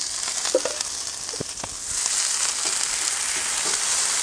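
Baby octopus sizzling in olive oil on a hot barbecue plate. A steady frying hiss starts suddenly as the octopus goes onto the plate and grows louder about two seconds in, with a few faint clicks in the first two seconds.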